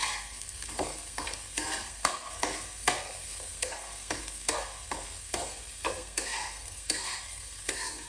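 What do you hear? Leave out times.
Fried rice being stir-fried in a nonstick frying pan: a metal spatula scrapes and taps against the pan in a quick, repeated rhythm over a steady sizzle.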